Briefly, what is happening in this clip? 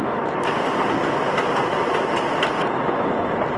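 An R62A subway car running at speed on elevated track: steady rolling and rumbling wheel noise with repeated sharp clicks from the rails and a steady high whine.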